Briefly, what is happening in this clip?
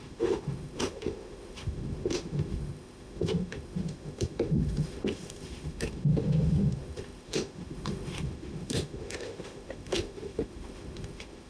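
Clear slime mixed with eyeshadow powder and glitter being squished and kneaded by hand, giving a string of sticky clicks and pops.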